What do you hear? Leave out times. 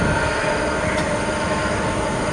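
Airbus A320-200 jet engines running as the airliner moves along the runway: a steady multi-tone whine.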